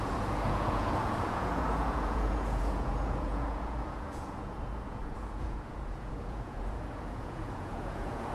Av. Wallace Simonsen - Nova Petrópolis, São Bernardo do Campo - SP, 09771-210, Brasil - Av. Wallace Simonsen, 435 - English School
This was recorded in front of a small building which exist a restaurant at the first floor and an English school at the second one. It was recorded by a Tascam DR-05 placed on the floor of a busy avenue.